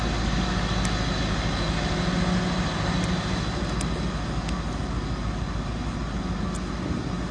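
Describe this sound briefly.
Class 755 train running at the platform.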